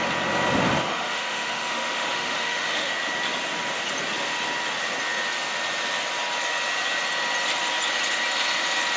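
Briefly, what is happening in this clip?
Case IH Steiger 420 tractor's FPT 12.9-litre diesel engine running under load while pulling a 16-row Kinze 3660 corn planter through the field, with a steady high whine over the machinery noise.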